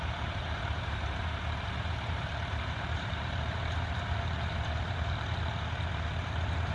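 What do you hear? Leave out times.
A John Deere utility tractor's diesel engine running steadily at low revs while it pulls a mounted plough, a constant low hum.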